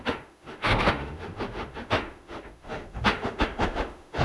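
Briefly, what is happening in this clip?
A recorded electroacoustic sound object played back: a regularly organised rhythm of sharp taps and clicks that grows denser and louder, as if something were arriving.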